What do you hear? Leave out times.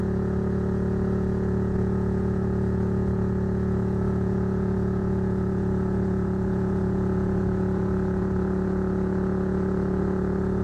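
Ducati GT1000's air-cooled L-twin engine running through Termignoni exhausts at a steady cruise, heard from just above the pipes.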